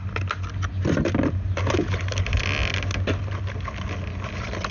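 Handling noises from a fishing lure in a plastic package being picked up: a few sharp clicks, a cluster of knocks, then plastic rustling and scraping, over a low steady hum.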